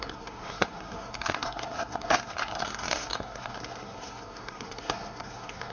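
Wrapper of a sealed trading-card pack crinkling and crackling as it is torn open and the cards are pulled out, in irregular small crackles that are busiest in the first few seconds and then thin out.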